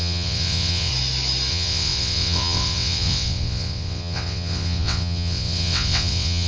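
Steady low hum with a steady high hiss behind it, and a few light clicks as a spirit level is handled and set down on brick piers.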